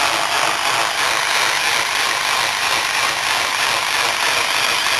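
Cut-away rotary refrigeration compressor pump spun by an external drive, running with a steady, even mechanical whir. It runs unloaded: with no head on it, it is drawing gas through and not compressing anything.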